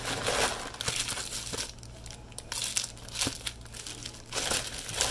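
Packaging crinkling and rustling in several short, irregular bursts as items are handled, with a sharp tap about three seconds in.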